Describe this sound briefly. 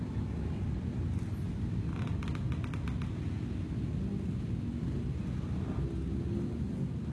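Motorcycle engines in a slow convoy: a steady low rumble, with pitch rising and falling now and then as bikes rev.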